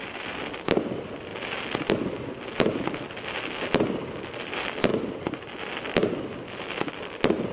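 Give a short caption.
A 102-shot fireworks cake firing.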